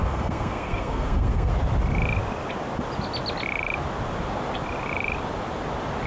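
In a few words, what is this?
train wheels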